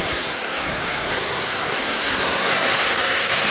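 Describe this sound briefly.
Sea surf surging and washing over shoreline rocks, with wind on the microphone.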